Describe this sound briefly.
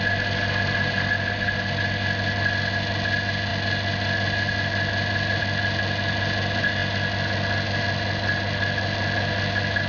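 Oil-filled electric vacuum pump running with a steady hum as it draws the air out of a vacuum press bag.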